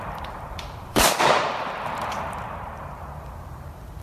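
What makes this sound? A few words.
pistol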